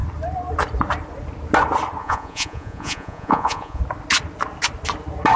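Tennis balls being hit with a racket and bouncing on a hard court: a run of sharp pops and knocks, the loudest about one and a half seconds in and again near the end.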